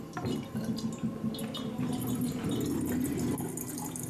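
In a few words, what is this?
water vortexer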